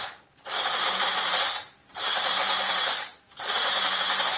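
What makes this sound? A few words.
blender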